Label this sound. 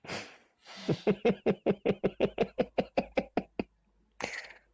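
laughter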